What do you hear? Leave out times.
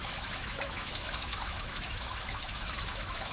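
Steady, even hiss like trickling water.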